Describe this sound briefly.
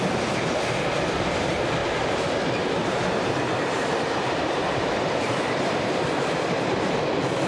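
Electric-hauled intermodal container freight train passing close by, its wagons rolling steadily over the track.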